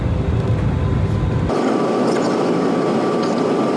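Jet airliner cabin noise during the landing approach: steady engine and airflow noise. About one and a half seconds in, the sound changes abruptly: the deep rumble drops away and a brighter rushing noise with a faint steady whine takes over.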